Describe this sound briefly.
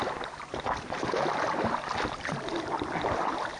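Small boat being handled on the water: irregular knocks and clicks against the hull with water swishing, quiet for a moment early on.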